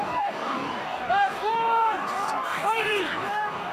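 A man's voice over steady stadium crowd noise.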